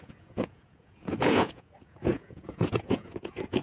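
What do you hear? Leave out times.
Plastic film and packing tape on a cardboard parcel crinkling and rustling as the box is handled.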